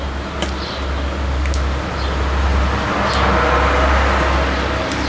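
Outdoor background sound: a steady low rumble that swells a little in the middle, a few short sharp clicks, and faint bird calls.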